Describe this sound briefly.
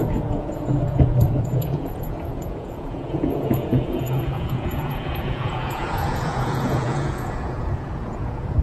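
Light metallic jingling and clinking over steady rolling and wind noise from a bicycle ride.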